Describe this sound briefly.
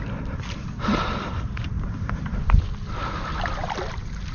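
Water trickling and sloshing, with a few light knocks.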